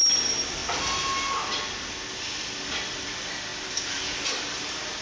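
Injection-molding machines and their servo take-out robots running on a factory floor: a loud, steady machine din with several short clanks and knocks scattered through it, and two brief thin tones in the first two seconds.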